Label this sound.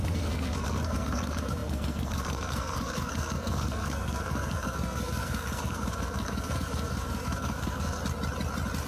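diesel engine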